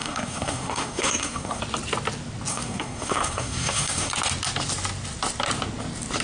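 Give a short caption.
Hard plastic parts of a large Gigapower Grassor transforming robot dinosaur figure clicking and knocking as they are handled and pressed together: many small, irregular clicks.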